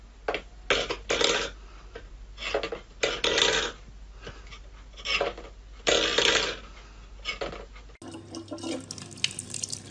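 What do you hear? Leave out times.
Stainless steel bowls clattering and scraping on a wooden floor in a string of irregular sudden knocks.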